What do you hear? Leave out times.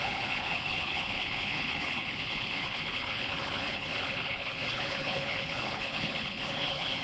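Large vertical band saw ripping a pine beam lengthwise: a steady hiss of the blade cutting through the wood over the running machine.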